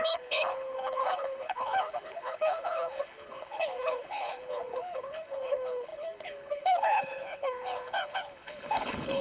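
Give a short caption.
A flock of whooper swans calling all the time, many honking calls overlapping one another.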